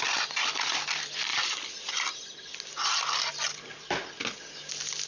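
Cardboard box and clear plastic packets of an egg-dye kit being handled: crinkling and rustling in bursts, with a few sharp clicks near the end.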